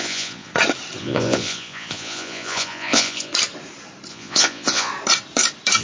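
A spoon clinking and scraping against a plate as it scoops through food, in a run of irregular sharp clicks.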